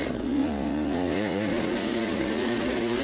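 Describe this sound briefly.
Dirt bike engine under a rider's throttle, revving up and down.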